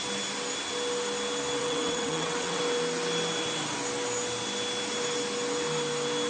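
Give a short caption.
Upright bagless vacuum cleaner running on carpet as it is pushed back and forth: a steady motor whine, with a lower tone that rises and falls with each stroke.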